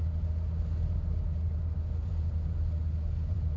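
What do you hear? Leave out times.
Steady low rumble of a car cruising at a constant speed on a highway, heard from inside the cabin: engine and road noise with no change in pace.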